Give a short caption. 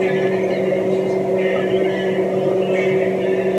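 A steady low hum runs throughout, with soft, recurring rustling and scraping from fingers digging through play sand and a plastic bag.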